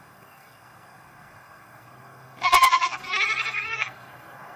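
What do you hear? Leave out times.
Goats bleating again and again in short, wavering calls.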